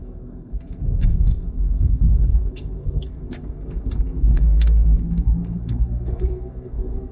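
Cabin noise of a 2016 Nissan Versa on the move: a heavy low road rumble that swells twice, about half a second in and again around four and a half seconds in. Sharp jingling, clinking rattles are scattered throughout.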